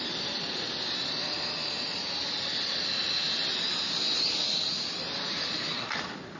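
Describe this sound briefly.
WLtoys V959 quadcopter's four small brushed motors and propellers whining and hissing in flight, the pitch wavering up and down as the throttle changes and growing louder as it comes closer.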